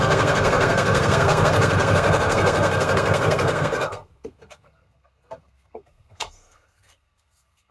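Electric sewing machine running steadily, stitching through strips of paper, then stopping suddenly about three and a half seconds in. After that there are only a few faint clicks and rustles.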